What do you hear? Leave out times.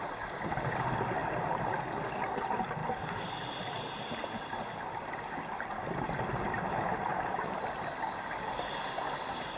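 Underwater sound of scuba regulator breathing.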